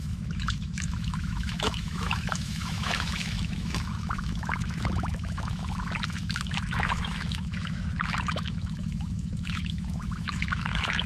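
Hands scooping and splashing in a shallow, muddy paddy-field ditch, water pouring and trickling off them in many small irregular splashes, over a steady low rumble.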